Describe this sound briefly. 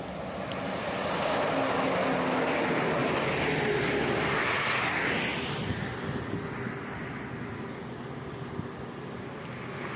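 Traffic passing on a highway.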